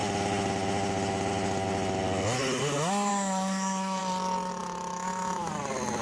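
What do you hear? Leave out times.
1/5-scale gas RC buggy's small two-stroke engine revving up and down over and over as the throttle is worked, with sharp climbs in pitch between stretches of steadier running.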